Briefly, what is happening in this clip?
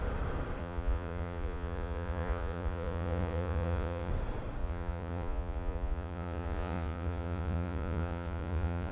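Motorcycle engine running under way, recorded from the rider's position with wind rushing over the microphone.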